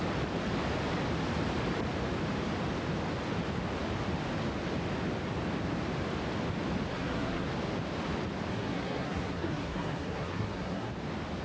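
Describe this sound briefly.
Steady rushing roar of whitewater rapids on a large river.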